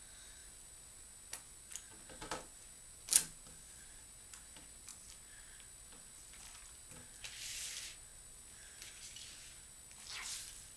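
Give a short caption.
A damp ShamWow cloth being handled and rolled up on a tabletop.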